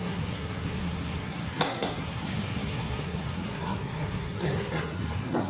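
Steady low room hum, with one sharp click about one and a half seconds in and faint voices near the end.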